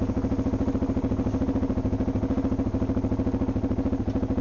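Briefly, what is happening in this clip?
Suzuki dirt bike's engine running at low speed with a steady, even pulse as the bike rolls up and stops.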